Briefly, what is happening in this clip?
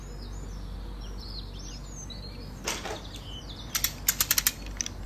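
Small birds chirping in the background over a steady low hum.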